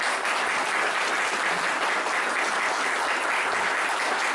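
Audience applauding: steady, dense clapping from many hands, keeping an even level throughout.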